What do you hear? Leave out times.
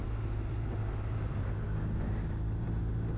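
Steady low engine drone with wind noise on the microphone.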